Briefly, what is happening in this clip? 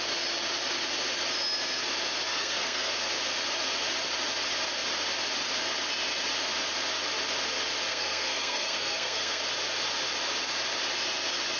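Table saw switched on.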